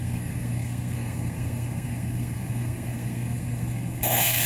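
A steady low hum, then about four seconds in a sudden loud hiss as water reaches the new Orbit pop-up sprinkler head and it starts spraying.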